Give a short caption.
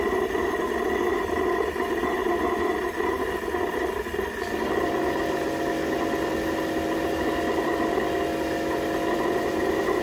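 Waste-oil burner running, its flame firing steadily into the firebox with an even, continuous noise.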